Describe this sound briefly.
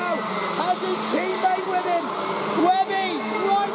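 A pack of Rotax Max 125 single-cylinder two-stroke kart engines racing past, several overlapping high-pitched engine notes rising and falling again and again as the karts accelerate and lift off through the corners.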